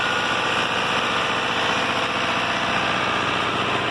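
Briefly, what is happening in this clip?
New Holland Fiat 640 tractor's diesel engine running steadily, driving a wheat thresher through its PTO shaft, with the thresher's machinery running along with it.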